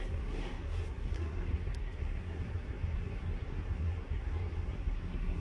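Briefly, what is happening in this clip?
Steady low rumble of a car driving on a snow-covered road, engine and tyre noise heard from inside the cabin, with a few faint clicks.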